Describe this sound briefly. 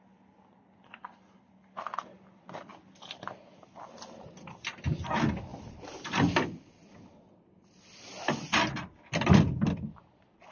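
Hinged body-side service flaps on a derelict Rocar bus being swung and handled: loose panels rattling and knocking.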